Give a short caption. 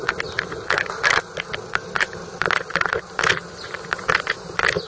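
Bicycle and its wire front basket rattling and clicking as it rolls over a rough street crusted with dried flood mud, with handling noise on the handheld microphone.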